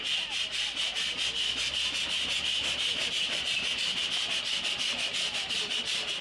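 Burrell single-crank-compound traction engine passing close, its steam exhaust giving a quick, even rhythm of hissing chuffs, about six a second.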